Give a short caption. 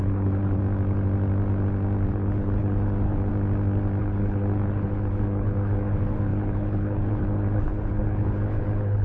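Bajaj Pulsar 200 DTSi's single-cylinder engine running through its stock exhaust under way. It accelerates, its pitch climbing steadily and dropping sharply at each upshift.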